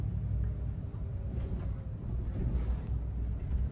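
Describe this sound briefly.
City bus driving, heard from inside the cabin: a steady low rumble with a faint whine that slowly rises and falls with speed.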